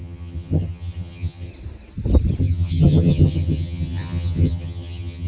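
Small birds chirping rapidly in the background, with a run of low muffled thumps and rumbles close to the microphone from about halfway through.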